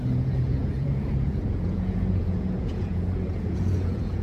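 City street ambience: a steady low rumble of running engines.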